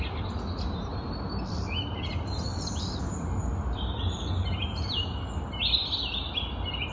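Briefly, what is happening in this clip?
Many small birds chirping and singing over one another throughout.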